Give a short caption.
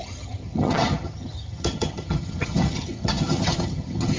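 Knocks and thuds of loudspeaker cabinets being handled on a stage.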